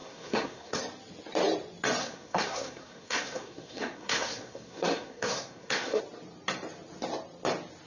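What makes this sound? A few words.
ladle and pan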